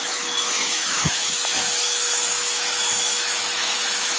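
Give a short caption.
Modified handheld vacuum cleaner running as a blower through a long flexible hose: a steady motor whine over a strong rush of air.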